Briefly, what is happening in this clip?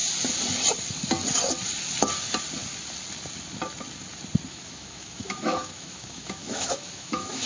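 Chopped goat liver and onions frying in oil in a kadai, sizzling steadily while a spatula stirs and scrapes them around the pan.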